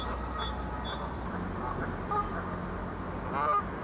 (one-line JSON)
{"title": "Namur, Belgique - Canadian geese", "date": "2016-04-21 12:30:00", "description": "Canadian geese are talking on the island near the bank.", "latitude": "50.44", "longitude": "4.86", "altitude": "83", "timezone": "Europe/Brussels"}